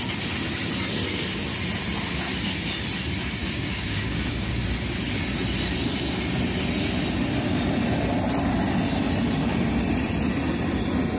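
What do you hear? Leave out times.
Two freight trains passing each other on adjacent tracks: a loud, steady rumble of steel wheels on rail from the double-stack container cars close by and the hopper and tank cars beyond, with faint high wheel squeals now and then.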